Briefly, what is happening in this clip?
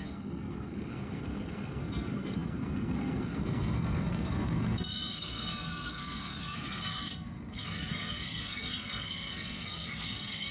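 Bench grinder's abrasive wheel grinding a leaf-spring steel knife blade, a harsh grinding hiss.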